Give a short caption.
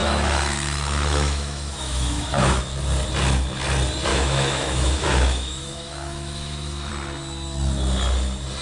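Helicopter flying overhead: steady rotor and engine sound with a thin high turbine whine. It swells and fades and shifts in pitch as it circles.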